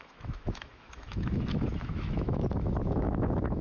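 Mountain bike rolling down a loose stony trail: tyres crunching over rock with rapid clicks and rattles. It is quieter at first, then grows loud and rough about a second in as the bike picks up speed.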